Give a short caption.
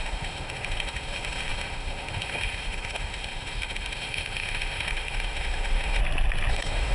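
Mountain bike rolling downhill on a loose gravel road: a steady rumble of tyres on gravel.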